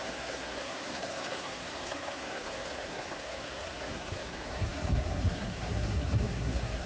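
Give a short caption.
Steady rain falling on garden trees and shrubs, an even hiss. A few low rumbles come through it.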